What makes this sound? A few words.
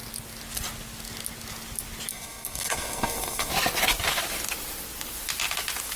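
foam board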